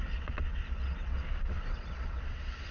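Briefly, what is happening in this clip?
Sportfishing boat under way at sea: a steady low engine rumble and rushing water, with wind buffeting the microphone.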